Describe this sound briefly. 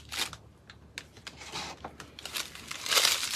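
Clear plastic piping bag crinkling as it is twisted and squeezed in the hands, in two spells.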